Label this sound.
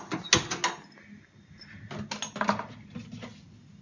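cookware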